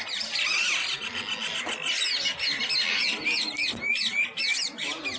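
Many birds chirping and squawking together in quick overlapping calls, with one sharp click about two-thirds of the way through.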